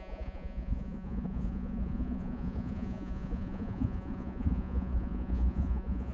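Ride inside a moving city bus: steady low rumble of the engine and tyres on the road, with a steady drone that comes up about a second in and holds.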